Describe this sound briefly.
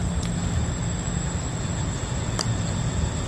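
Outdoor ambience: a steady low rumble and a constant thin high tone, with a dozen scattered sharp clicks and ticks.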